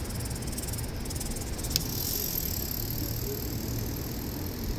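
Insects chirping: a fine, rapid high buzz at first, then a steady high-pitched trill from about two seconds in, over a low steady rumble. A single sharp click about two seconds in.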